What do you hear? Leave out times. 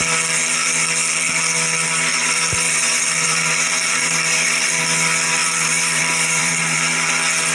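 Desktop CNC engraving machine's spindle running with a steady high whine as its engraving bit mills a hardwood plaque.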